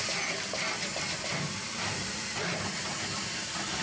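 Surface-mount pick-and-place machine running: a steady airy hiss with faint light ticks from the placement head.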